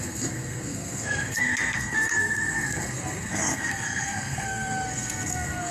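Rooster crowing, its long final note held for nearly two seconds and sliding slightly down in pitch, with a few light clicks from wire connectors being handled.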